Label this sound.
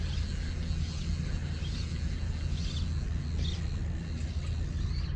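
outdoor ambience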